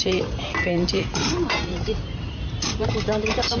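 Stainless steel bowls, lids and serving spoons clinking and knocking together as food is dished out, with several sharp ringing strikes of metal on metal.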